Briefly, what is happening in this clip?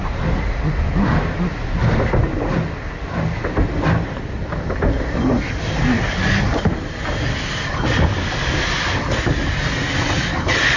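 1874 Haydock Foundry steam tank locomotive working: exhaust chuffs, steam hiss and the clanking of its valve gear and motion.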